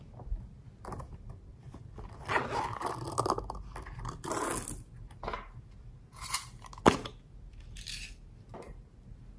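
Small plastic topping containers handled and pearl beads shaken out onto slime: irregular rattling, rustling bursts, with one sharp click a little past the middle.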